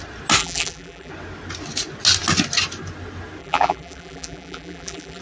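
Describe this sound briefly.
Plastic LEGO bricks being handled, giving irregular sharp clicks and short scrapes as fingers press on the pieces and move the model.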